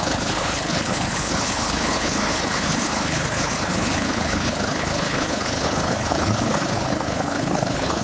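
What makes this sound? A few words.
helicopter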